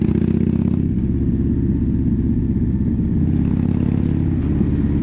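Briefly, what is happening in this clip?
Harley-Davidson Fat Bob's V-twin running under way through a KessTech ESM3 exhaust, its note rising and falling several times with throttle and gear changes.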